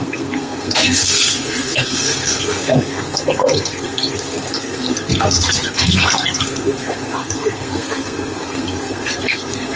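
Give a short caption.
Kitchen prep sounds: a few short rushes of running water, with scattered light knocks and clinks as glass jars and a spoon of salt are handled.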